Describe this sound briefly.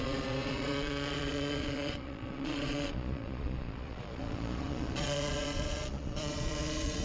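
Yamaha DT 50's small single-cylinder two-stroke engine running at high, steady revs while riding, its buzz dipping in pitch a few times as the throttle is eased or a gear is changed. A steady rush of wind noise lies under it.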